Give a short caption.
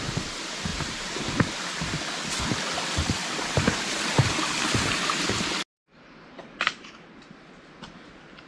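Mountain stream rushing loudly, with a hiker's footsteps thudding irregularly on the trail.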